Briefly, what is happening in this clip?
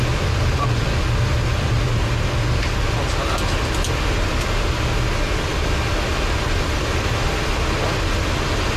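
Steady cockpit noise of a Boeing 737-800 taxiing: the low rumble of its CFM56 engines at idle thrust under a hiss of cockpit airflow.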